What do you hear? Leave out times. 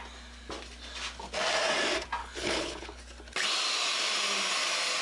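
Handling clicks and a short loud clatter as the Black & Decker 1 hp router is gripped on the bench.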